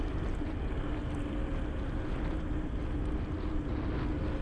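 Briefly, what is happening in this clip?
Wind rushing over the microphone and road noise from a personal electric vehicle ridden fast on pavement, with a steady electric motor whine underneath.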